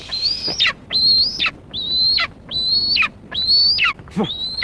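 Golden eagle calling: a run of six high cries, each held on one pitch for about half a second and then dropping away at the end.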